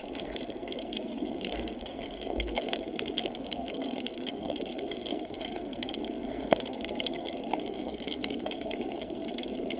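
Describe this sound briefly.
Prototype underwater platform's motors running steadily, heard muffled through water, with a few short sharp clicks.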